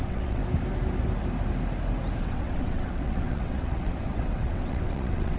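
Steady low rumble of a slowly moving car's engine and tyres, with two faint short chirps high above it.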